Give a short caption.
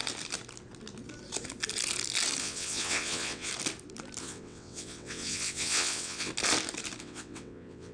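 Foil trading-card pack wrappers crinkling and tearing as the packs are handled and ripped open, with some cardboard box handling, in a run of irregular rustles and rips.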